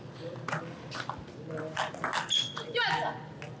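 Table tennis rally: the plastic ball clicks sharply off the rackets and the table about half a dozen times over two seconds. A short voice follows near the end.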